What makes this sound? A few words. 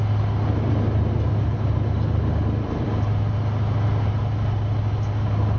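boat engine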